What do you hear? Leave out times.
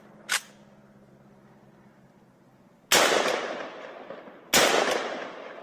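Gunshots from an AK-pattern Krinkov short-barrelled rifle, loud and echoing.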